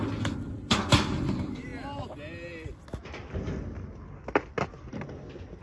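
Skateboard wheels rolling on concrete, with sharp board clacks at the start and twice about a second in. After a cut, two more quick clacks come near the end, with short bits of voices in between.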